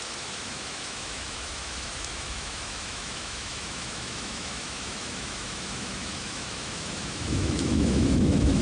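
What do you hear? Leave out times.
Steady rain falling.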